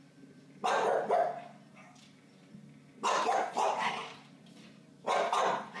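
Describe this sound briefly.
Small dog barking at a dog on the television.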